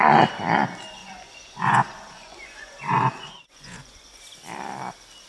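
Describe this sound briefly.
Antelope calling.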